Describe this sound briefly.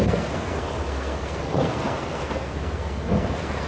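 Boat with quad outboard motors running through choppy inlet waves.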